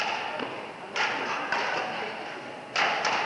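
Badminton rackets striking a shuttlecock during a rally, four sharp hits about a second apart, each ringing on in the hall's echo.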